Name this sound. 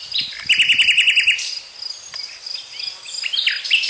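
nightingale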